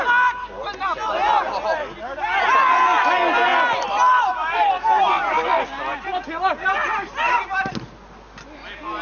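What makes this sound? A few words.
shouting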